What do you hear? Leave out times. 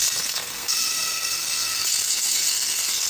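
Plasma cutter arc hissing steadily as it slices through 1-inch black iron pipe.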